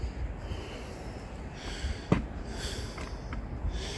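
A person breathing hard and sniffing close to the microphone after a climb, over a low rumble, with one sharp click about halfway through.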